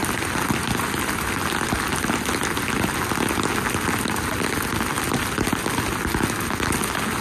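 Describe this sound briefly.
Steady rain falling, with many close, sharp drop hits pattering throughout.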